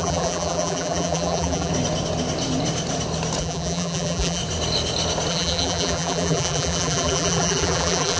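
Two 16mm-scale live-steam garden railway locomotives, a Roundhouse Taliesin and an Accucraft Lyd, double-heading a train: a steady sound of steam and running gear with no clear beat.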